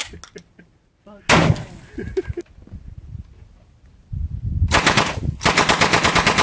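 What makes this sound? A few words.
gunfire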